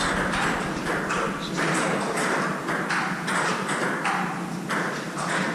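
Table tennis rally: the ball clicking off the paddles and the table in quick alternation, about three sharp clicks a second.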